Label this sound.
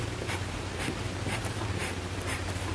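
marker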